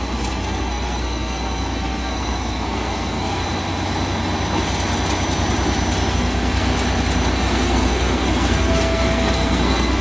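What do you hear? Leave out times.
Class 57 diesel locomotive's EMD two-stroke V12 engine running as it hauls a rake of coaches slowly past, with a deep steady rumble and a thin high whine above it, growing steadily louder as it draws near.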